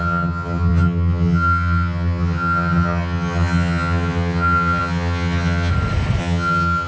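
Reversing alarm on a heavy vehicle beeping at one steady pitch a little more than once a second, over the low rumble of its engine, with a high whine that rises and later falls away.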